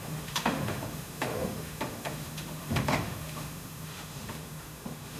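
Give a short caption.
Irregular knocks, clicks and rattles as heavy insulated service conductors are bent and worked into a sheet-metal meter base enclosure, over a steady low hum.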